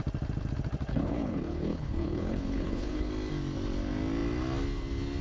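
Supermoto motorcycle engine chugging at low revs, then, about a second in, the throttle opens and it revs hard, its pitch rising, dipping and climbing again before holding high, as the bike is pulled up into a wheelie.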